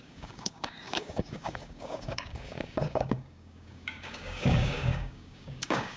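Kitchen clatter: a string of sharp clicks and knocks of utensils and dishes being handled, with a longer, heavier noise about four and a half seconds in.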